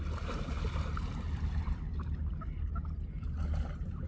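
Gentle lapping and small splashes of shallow river water along a shoreline, with mallard ducks paddling and splashing nearby, over a steady low rumble.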